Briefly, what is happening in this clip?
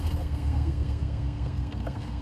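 Scattered sharp taps and clicks of chaffinches and robins pecking seed and hopping on wooden boards, over a steady low rumble.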